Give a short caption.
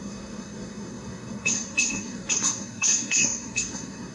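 Long metal spoon clinking against a tall drinking glass as a thick drink is stirred and scooped.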